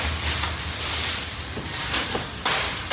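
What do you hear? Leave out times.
Hairless guinea pigs (skinny pigs) eating freshly cut elephant grass on a wire cage floor: irregular sharp crunches and rustles as the stalks and leaves are bitten and pulled, coming in runs with short pauses between them.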